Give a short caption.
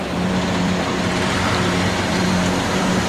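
Street traffic.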